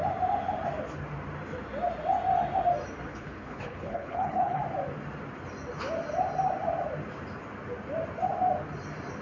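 A dove cooing: five long, arched coos, one about every two seconds, with faint high chirps of small birds behind.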